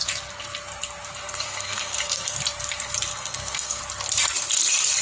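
Hot oil in a tawa sizzling and crackling as halved boiled eggs are laid into it to toast. The sizzle starts a moment in and grows louder toward the end.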